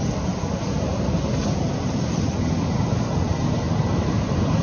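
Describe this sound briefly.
Motor traffic going by.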